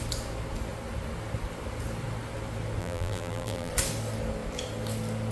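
Green lotus seed pods being torn apart and picked at by hand, giving a few short sharp snaps and crackles, the loudest about three and a half seconds in, over a steady low hum.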